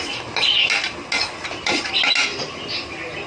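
Utensil clinking and scraping against a ceramic bowl as grated jaggery is knocked out of it into a pot of boiling water: a string of sharp clinks over about two seconds.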